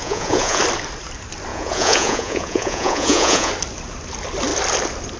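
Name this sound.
waves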